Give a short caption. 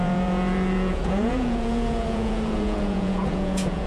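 Car engine heard from inside the cabin while driven hard, its pitch climbing slowly under load and jumping or dropping sharply at four gear changes, over a steady low road rumble.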